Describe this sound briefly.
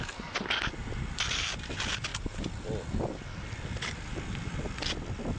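Bicycle in motion, heard from the rider: a steady low rumble of wind on the microphone.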